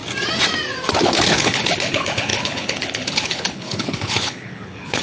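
Pigeon wings flapping hard: a long run of rapid wing claps, a short pause about four and a half seconds in, then a sharp clap and more flapping.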